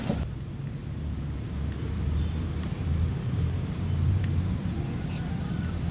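A cricket chirping in a steady, rapid, high-pitched trill, over a low rumble.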